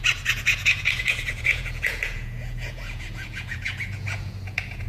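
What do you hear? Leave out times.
Small hand tools scraping and lightly clicking against the opened metal housing of an iPhone 6.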